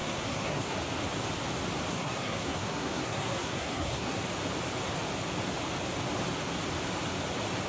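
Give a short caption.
Steady rush of running water from a small, nearly frozen waterfall and stream.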